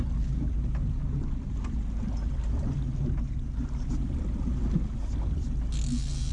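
Outboard motor running steadily at trolling speed, a low rumble with wind buffeting the microphone. A short hiss comes about six seconds in.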